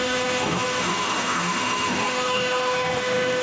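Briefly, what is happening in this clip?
CNC router spindle at about 20,000 rpm milling 2 mm FR4 glass-fibre board with a 2 mm diamond-cut carbide cutter, over the steady running of the dust-extraction vacuum.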